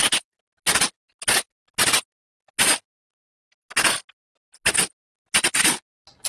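A socket ratchet clicking in about eight short bursts as it is swung back and forth, loosening the cam cap bolts on a four-stroke dirt bike's cylinder head. The last bursts, near the end, are fainter.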